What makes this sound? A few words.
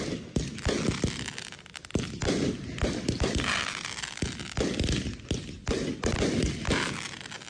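fireworks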